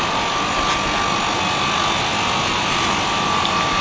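Steady background noise: an even low rumble and hiss with a faint thin whine held through it, unchanging and with no distinct events.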